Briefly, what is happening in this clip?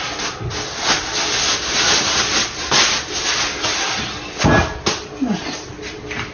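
Hand-kneading of khanum dough on a floured oilcloth-covered table: soft rubbing and pressing.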